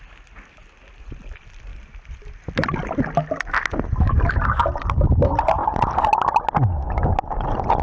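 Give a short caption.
Muffled churning and gurgling of seawater around a camera held underwater by a swimmer, with a heavy low rumble and splashy crackle from the strokes.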